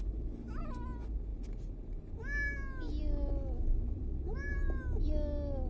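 A domestic cat meowing repeatedly, about five drawn-out meows that rise and then fall in pitch, the complaint of a cat that hates car rides. A steady low rumble from the moving car runs underneath.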